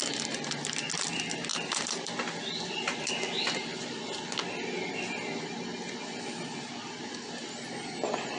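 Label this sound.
clicks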